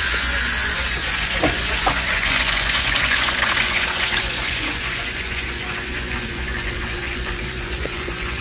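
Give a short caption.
Instant Pot electric pressure cooker venting steam through its pressure-release valve after cooking: a steady hiss that slowly grows quieter.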